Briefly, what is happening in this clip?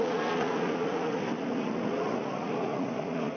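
A pack of winged sprint cars racing on a dirt oval, several V8 engines running at once and overlapping, their pitch rising and falling as they throttle through the turns.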